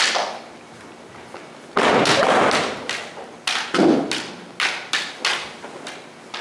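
Sharp clacks of bamboo shinai (kendo swords) striking each other and the armour, with thuds of stamping feet on a wooden floor. The knocks come singly and in quick clusters, the loudest about one and a half seconds in.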